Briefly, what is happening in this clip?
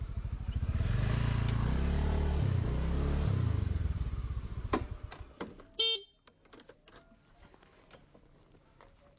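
Two-stroke motorcycle engine ridden slowly.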